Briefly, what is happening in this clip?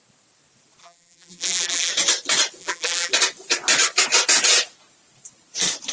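Corn tortillas being cut into small strips: bursts of quick, scratchy cutting strokes.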